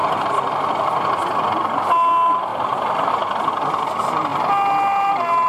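Model locomotive horn through a small speaker: one short toot about two seconds in, then a two-tone horn near the end, a lower note followed by a higher one. Steady crowd hubbub runs underneath.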